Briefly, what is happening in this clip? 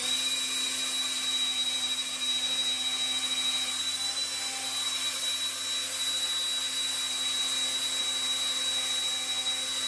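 Cordless drill running steadily with a wood drill bit boring into a wooden chess pawn.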